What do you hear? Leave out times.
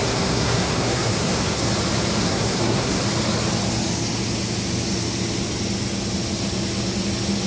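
Farm machinery running steadily during grain unloading: a combine harvester and haul-out tractor make a constant low drone while the combine's auger pours soybeans into the bin, with a steady hiss over it.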